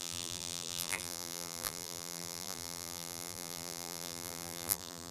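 A steady chorus of insects, with a thin high note that joins about a second in and stops near the end. A few sharp clicks cut through, the loudest near the end.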